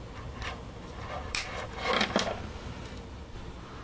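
Small hard clicks and clatter of a USB cable's two metal Type-A plugs being handled against each other: one sharp click about one and a half seconds in, then a few quicker clicks just after two seconds.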